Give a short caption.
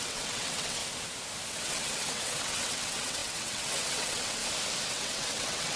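Water pouring out through the wheel of a water-powered sawmill and cascading down its stone foundation into a rocky river.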